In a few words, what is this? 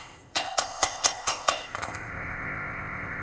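hammer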